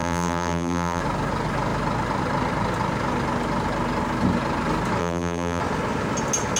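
Scania crane truck's diesel engine running steadily while its boom crane holds a load. Near the end comes a quick run of sharp metallic clicks.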